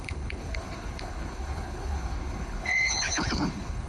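A horse foal whinnies once about three seconds in: a call that starts high and falls away in pitch. A few sharp clicks come in the first second.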